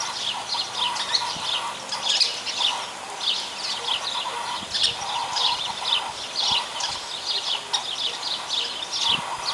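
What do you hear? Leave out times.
Small birds chirping continuously, a dense run of short high chirps with a few louder ones standing out now and then.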